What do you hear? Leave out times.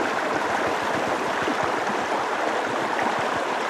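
Shallow river water flowing steadily over a stony, pebble bed.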